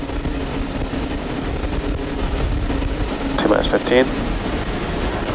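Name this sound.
launch pad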